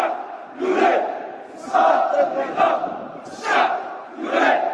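A large protest crowd chanting a slogan in unison, a shouted phrase about once a second. It is heard through a phone recording, thin and without bass.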